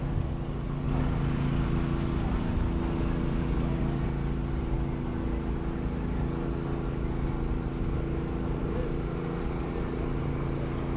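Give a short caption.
City street ambience dominated by a steady low mechanical drone, an even hum that holds the same pitch throughout, with faint voices of passers-by.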